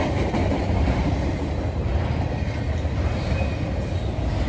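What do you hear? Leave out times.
Double-stack intermodal freight train rolling past close by: a steady, loud rumble of steel wheels on the rails with the clatter of wheels over rail joints.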